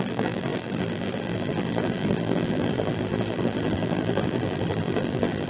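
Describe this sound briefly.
Empty coal cars of a freight train rolling past at close range: a loud, steady rumble of steel wheels on the rail, with a faint steady high-pitched ring above it.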